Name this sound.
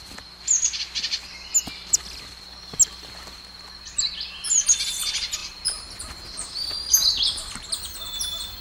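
animal calls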